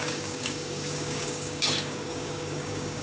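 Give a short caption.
Metal slotted spoon and wire strainer knocking against a steel kadhai while fried peanuts are lifted out of hot oil.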